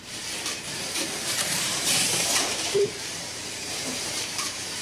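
A 1/32 scale slot car running on a wooden track with braided rails: the small electric motor and pickup braids give a high rushing noise that swells as the car comes nearer, with one short beep about three seconds in.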